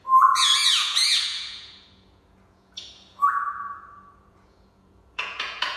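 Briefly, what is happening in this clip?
Pet parrots calling.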